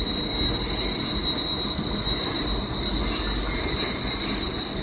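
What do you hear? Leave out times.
Freight cars of an Amtrak work train rolling past with a steady, high-pitched wheel squeal over a low rumble.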